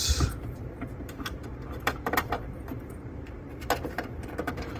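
Cable and plug handling: a few faint clicks and rattles as an RCA plug on a signal-generator lead is fitted into an input socket of a cassette deck, over a low steady hum.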